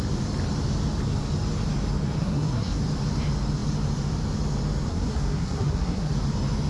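Downdraft spray booth's extraction fans and airflow running with a steady low rumble.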